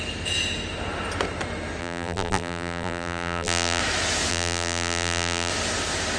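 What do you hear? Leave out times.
A few light metallic clicks as the small parts of a brass ball valve are handled, over a steady low background rumble.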